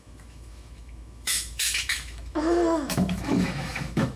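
Sharp clicks and knocks from a small plastic fidget toy: three loud ones about one and a half seconds in, and a few more later. A child's brief wordless vocal sound comes between them.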